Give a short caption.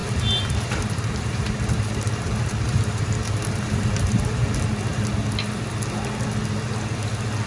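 Korean seafood and green onion pancake frying in oil on a griddle, a steady sizzle with a low hum underneath and a few sharp clicks.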